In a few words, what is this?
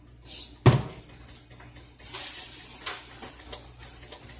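door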